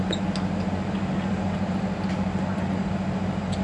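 A steady low hum, like a machine or appliance running, with a few faint light clicks.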